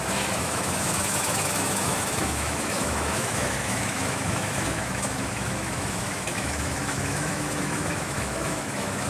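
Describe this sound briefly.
A boat engine running steadily on the canal, a continuous low hum under dense background noise.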